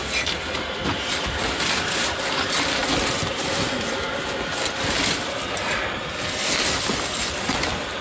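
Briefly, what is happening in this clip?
Dry brushwood rustling and crackling as it is pulled by hand out of a woven basket, with scattered small snaps of twigs.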